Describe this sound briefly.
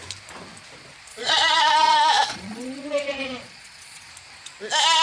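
Goat bleating over and over. A call carries over from just before.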